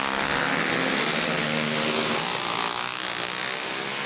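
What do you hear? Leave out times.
Several racing quads (ATVs) running hard round a dirt flat track, engines revving up and down through the turns.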